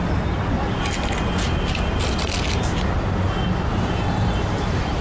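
Steady outdoor background hum of distant traffic, with a few brief crackling rustles between about one and two and a half seconds in and a single click near the end.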